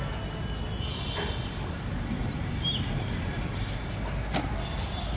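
Outdoor background: a steady low rumble with short bird chirps and whistles scattered over it, and a couple of faint clicks near the end.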